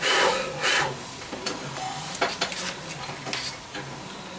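Hands working at a model-building bench: two brief scraping or rubbing sounds about half a second apart, followed by a few light clicks and taps.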